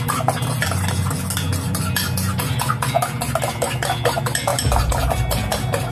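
Egg being beaten with a metal utensil in a ceramic bowl: rapid clinking of metal against porcelain, about five or six strokes a second.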